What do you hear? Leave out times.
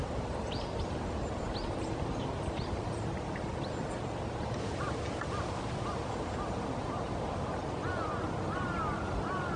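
Northern pintail calling.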